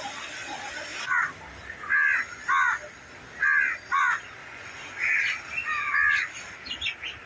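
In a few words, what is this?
crow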